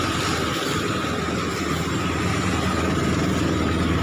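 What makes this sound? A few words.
motorcycle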